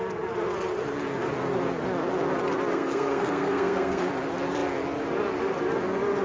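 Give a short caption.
Many bees buzzing around a massive hive.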